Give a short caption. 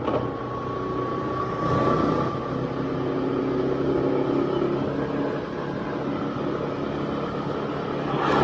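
Motorcycle engine running steadily while riding through town traffic, with road noise.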